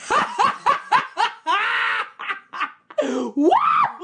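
A girl laughing in short, high-pitched bursts, with a longer drawn-out cry in the middle and a rising squeal near the end.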